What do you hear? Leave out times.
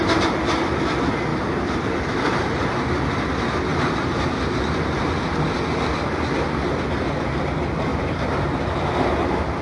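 Freight train of autorack cars rolling past: a steady rumble of steel wheels on rail.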